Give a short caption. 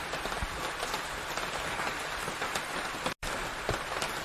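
Steady rain, a dense even hiss of many fine drop hits.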